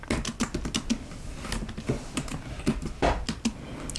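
Computer keyboard being typed: faint, irregular key clicks, a few strokes at a time, with a slightly louder keystroke about three seconds in.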